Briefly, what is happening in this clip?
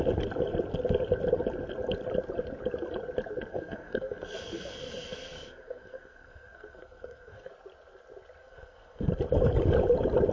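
Scuba breathing through a regulator, heard underwater.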